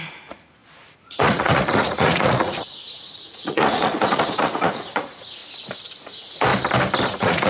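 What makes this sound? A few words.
door knock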